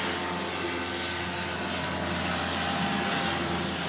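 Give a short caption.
A steady engine drone with a low hum and a few steady tones.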